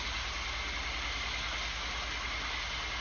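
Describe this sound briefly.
Homemade magnet-coupled crankshaft machine running on its small 12-volt DC electric motors: a steady motor whine over a fast, even mechanical clatter.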